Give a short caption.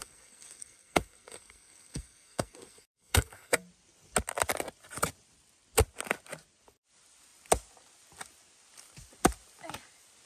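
A blade or digging tool striking repeatedly, chopping and digging out a bamboo shoot.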